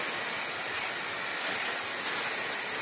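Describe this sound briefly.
Steady sizzling hiss of a thin pancake frying in a hot buttered pan. A few light clicks and rustles come from a foil-wrapped stick of butter being rubbed over the stacked pancakes.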